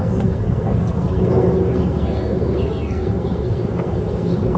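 Open-air ambience: a steady low hum with a few short, falling bird chirps between about one and two and a half seconds in.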